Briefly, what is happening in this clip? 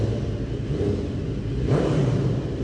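BMW HP4 Race's inline-four engine with an Akrapovic exhaust, running on a paddock stand: it idles.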